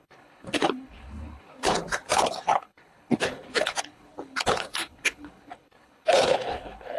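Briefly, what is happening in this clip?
Plastic bottles, an aluminium foil container and a plastic jelly mould cracking and crunching under a car tyre as it rolls over them. Many single sharp snaps, with several longer crunching spells among them.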